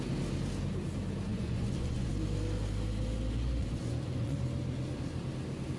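Scania OmniCity N230UD bus's five-cylinder diesel engine and driveline heard from inside the passenger cabin while the bus drives: a steady low drone with a faint whine rising slightly in pitch, its deepest notes dropping away abruptly about three and a half seconds in.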